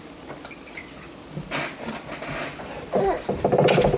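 A few seconds of quiet room with faint handling sounds, then a woman's short, pulsing laugh near the end.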